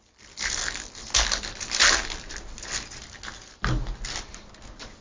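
Foil trading-card pack wrapper crinkling and tearing as it is pulled open by hand, in a run of irregular crackles.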